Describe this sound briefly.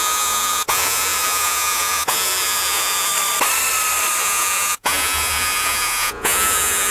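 Sioux Tools pneumatic air drill spinning at high speed with a steady whine, drilling rivet holes through an aluminium wing rib and bracket.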